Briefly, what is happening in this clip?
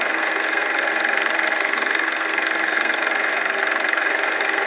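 Super 8 film projector running: a steady mechanical whir of the motor and film transport, unchanging throughout, with a prominent high hum.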